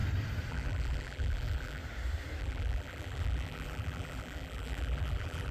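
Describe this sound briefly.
Double-stack freight train rolling past, a steady low rumble of the cars on the rails.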